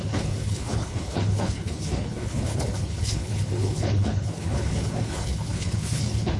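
Interior running noise of a JR West 681-series limited express EMU moving slowly out of the station: a steady low hum with irregular clicking and clacking from the wheels over rail joints.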